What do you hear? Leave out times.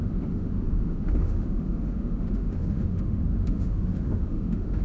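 Pickup truck's engine and road noise heard inside the cab while driving: a steady low rumble, with a few faint ticks.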